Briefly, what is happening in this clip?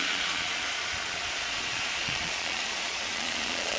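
Steam locomotive blowing off steam: a steady hiss, with a few soft knocks.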